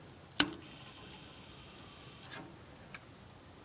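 A single sharp metal clank on a small wood stove about half a second in, with a faint ringing after it, then a softer knock and a light tick.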